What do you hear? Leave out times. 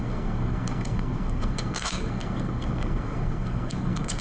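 Small steel calculator parts (springs, levers and bushings of a 1920s Monroe model K mechanical calculator) clicking and clinking as they are slid off an axle and laid on the table. Scattered light clicks.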